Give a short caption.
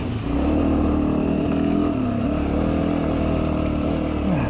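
Dirt bike engine running steadily under way on a rough forest trail.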